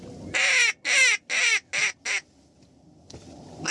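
Duck call blown close by: a run of five raspy quacks, each one shorter than the last and falling in pitch, then a single quack near the end. A faint wind rumble lies underneath.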